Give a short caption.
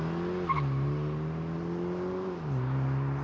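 BMW 230i's 2.0-litre turbo four-cylinder engine and exhaust.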